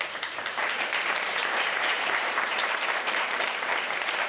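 Audience applauding, starting all at once and keeping up steadily.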